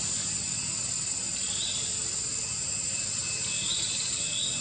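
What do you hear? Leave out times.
Steady, high-pitched insect drone.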